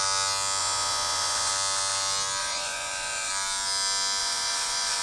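Cordless hair clipper running steadily with an even, many-toned motor sound as it snips stray hairs off the edges of a full beard.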